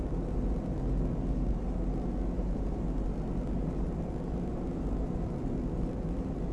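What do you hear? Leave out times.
Several front-loading washing machines running a wash cycle, their sounds layered into one loud, steady, low drone with a constant hum.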